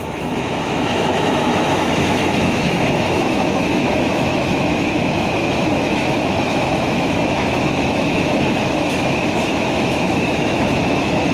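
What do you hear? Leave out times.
Container freight train passing close by.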